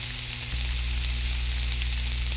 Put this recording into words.
If this doesn't make you hungry I don't know what will.